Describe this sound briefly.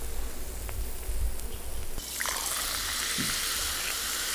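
Okonomiyaki sizzling on an electric griddle.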